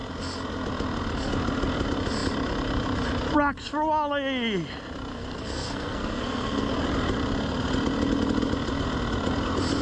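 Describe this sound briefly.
KTM 300 two-stroke enduro bike engine running under way on a trail, the throttle blipped open and shut.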